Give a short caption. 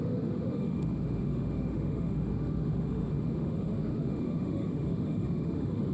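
Steady airliner cabin noise on the landing approach: a loud, even rush of engines and airflow heard from inside the passenger cabin.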